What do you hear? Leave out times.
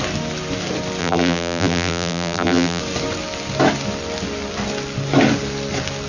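Chao fan (fried rice) sizzling in a wok as a metal spatula stirs and tosses it.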